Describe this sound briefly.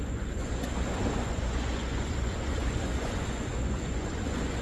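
Small waves washing on a sandy beach in a steady, gently swelling hiss, with a low wind rumble on the microphone.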